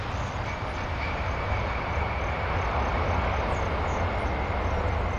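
Boeing 747 jet airliner landing and rolling out on the runway: a steady rumble of its four jet engines, with a thin steady whine coming in about a second in.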